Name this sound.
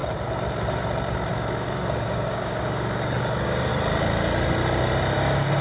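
vehicle engine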